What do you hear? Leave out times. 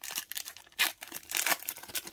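Foil wrapper of a Pokémon booster pack crinkling and tearing as it is ripped open by hand: a run of crackles, a brief pause.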